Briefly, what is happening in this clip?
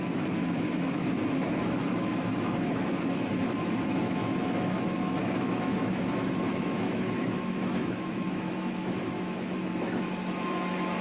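JR Kyushu 103 series (1500 subseries) electric train running, heard inside the motor car KuMoHa 103-1512.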